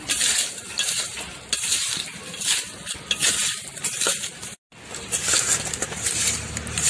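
A hand mixing small puti fish with salt and turmeric in a steel bowl: wet, squishing rubs of the fish in repeated strokes about two a second, with light clinks of fish and fingers against the bowl. There is a brief break about four and a half seconds in.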